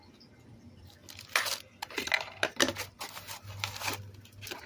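Small plastic zip-lock bag holding Allen wrenches and screws crinkling and rustling as it is handled, in irregular bursts starting about one and a half seconds in.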